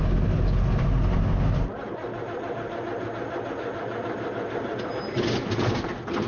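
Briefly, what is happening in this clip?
Engine running steadily with a heavy low rumble.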